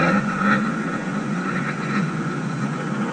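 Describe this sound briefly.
Off-road race car engines at a distance: an engine revving unevenly as it moves away over rough ground and fades.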